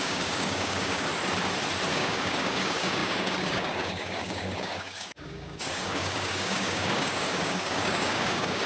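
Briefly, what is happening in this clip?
Pressure washer jet hissing as it blasts moss off a stone wall, with the machine's steady low hum underneath.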